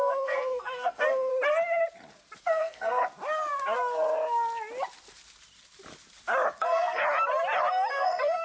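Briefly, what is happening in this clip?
A pack of beagles baying on a rabbit's scent trail: many overlapping howling voices.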